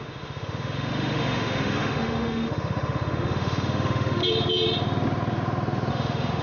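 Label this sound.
motorcycle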